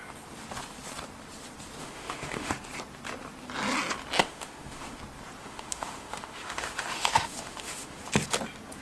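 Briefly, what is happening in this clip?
Small printed paper cards handled close to the microphone: rustling, flicking and shuffling, with irregular light clicks and taps.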